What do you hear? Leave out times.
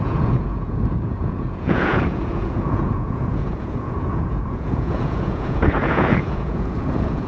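Wind rushing over the camera microphone of a flying paraglider.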